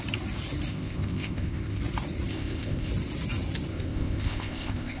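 Guinea pigs rustling and munching in a pile of dry hay: faint, irregular crackles and clicks over a low steady hum.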